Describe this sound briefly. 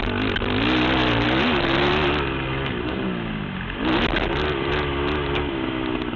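Racing ATV engine revving hard, its pitch climbing and falling over and over as the quad accelerates, shifts and backs off through the track.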